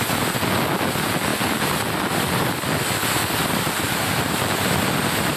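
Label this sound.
spray gun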